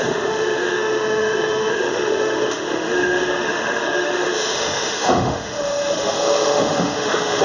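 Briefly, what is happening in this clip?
Wohlenberg paper guillotine running with a steady hum.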